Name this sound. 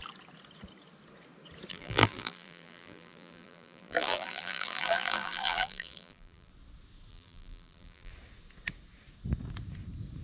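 water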